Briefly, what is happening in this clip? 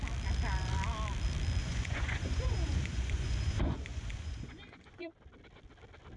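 Wind buffeting the microphone.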